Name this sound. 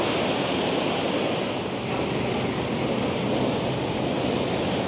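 ocean waves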